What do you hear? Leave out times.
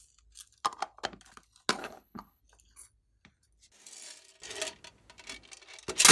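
Small beads poured from a plastic case onto glossy slime in a glass dish.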